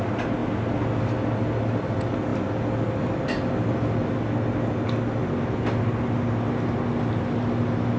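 A steady low mechanical hum from kitchen machinery, with a few faint clicks of a knife against a plastic cutting board as a raw chicken is cut apart.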